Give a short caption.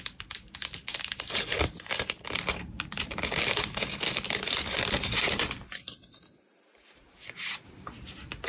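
Paper envelope being torn open and rustled as planner cards are pulled out.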